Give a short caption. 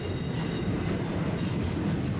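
Double-stack intermodal well cars rolling past: a steady rumble of steel wheels on rail. A thin, high wheel squeal comes and goes over it.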